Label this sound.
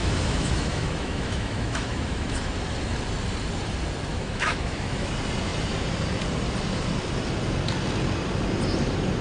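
traffic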